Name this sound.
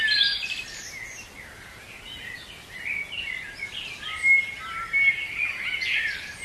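bird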